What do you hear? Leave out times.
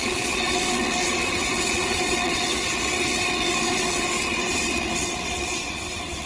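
Queensland Rail electric multiple-unit trains.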